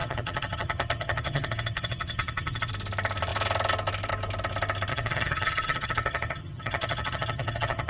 berlin, friedelstraße: gaszähler - the city, the country & me: gas meter
the city, the country & me: january 8, 2011